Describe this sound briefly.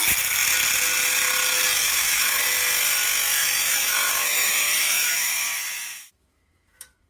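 Cordless drill boring through steel flat bar held in a vise.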